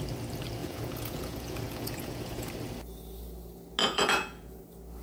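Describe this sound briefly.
Hot water poured faintly from a porcelain teapot into a stoneware cup.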